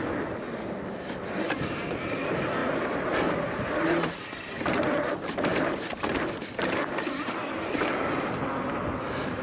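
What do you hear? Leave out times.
Fat-tyre electric mountain bike ridden over a dirt trail: a steady rush of tyre and wind noise, broken again and again by knocks and rattles as it goes over bumps.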